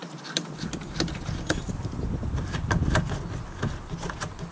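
Sharp plastic clicks and light taps as the screws of the X350 Jaguar XJ's plastic engine-bay cover are undone and the cover is handled, over a low rumble.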